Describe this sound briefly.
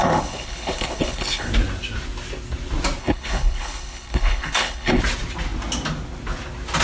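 Scattered knocks and clunks of kitchen doors opening and shutting and things being handled and set down.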